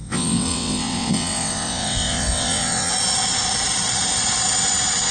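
Motorcycle fairing speakers coming on with a pop, then putting out a steady hiss and whine: the crazy noises that faulty audio wiring feeds through all the speakers. A sharp click sounds about a second in.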